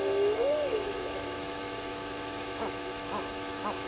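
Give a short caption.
Spotted hyenas whooping, faint.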